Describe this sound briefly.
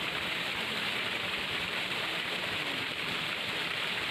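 Muktagiri waterfall in full flow after heavy rain, its water pouring down the rock face onto boulders: a loud, steady rush of falling water.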